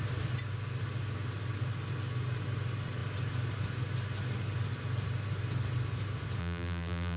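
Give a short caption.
Steady low mechanical hum running evenly throughout.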